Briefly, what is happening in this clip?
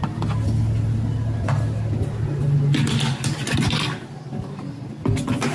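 Small hard-plastic toy doctor-set pieces clicking and tapping as they are handled and set down: irregular runs of sharp clicks.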